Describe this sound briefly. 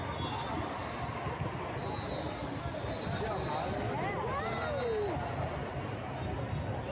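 Volleyball hall ambience: players and spectators calling and shouting over each other, with sneakers squeaking on the sport court and the knocks of volleyballs being hit and bouncing. Both continue throughout.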